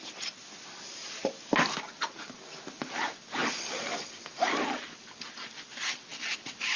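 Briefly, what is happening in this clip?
Glued bookcloth being turned in and rubbed down onto the board wall of a tray: a string of short, irregular scraping rubs, with a few sharp knocks as the work is handled.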